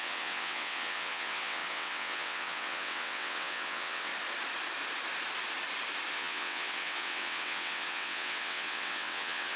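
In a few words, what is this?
stream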